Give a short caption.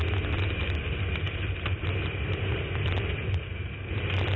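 Dirt-track race car's engine running hard at high revs, heard from on board the car.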